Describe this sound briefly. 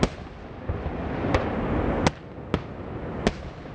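Aerial fireworks display.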